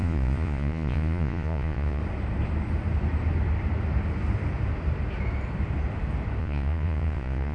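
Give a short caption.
Steady low rumble and running noise of a vehicle in motion, with a few faint ticks.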